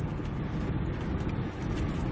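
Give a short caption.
Inside the cab of a Kia Bongo III truck cruising at highway speed: a steady engine drone mixed with tyre and road noise.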